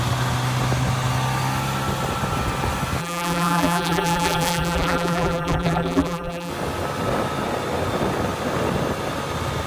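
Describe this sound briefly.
Ski-Doo snowmobile engine running while the machine is ridden, with its note rising and falling as the throttle changes, over a steady rush of noise. The sled is on a test ride with its carburetor just refitted.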